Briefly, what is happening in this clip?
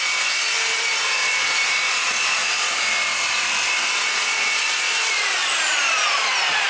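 Reciprocating saw running continuously with a high motor whine as its blade cuts through a Christmas fir's trunk and branches.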